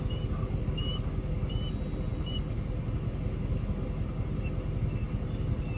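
Bald eagle calling: a run of short, high, thin chirps about one to two a second, pausing for a couple of seconds midway, over a steady low rumble.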